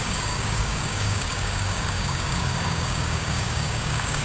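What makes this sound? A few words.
insects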